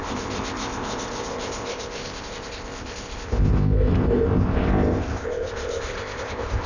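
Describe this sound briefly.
Sandpaper rubbed by hand over a painted metal blade, a steady scratchy back-and-forth.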